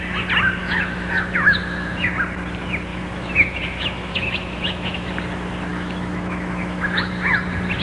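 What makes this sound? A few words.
bird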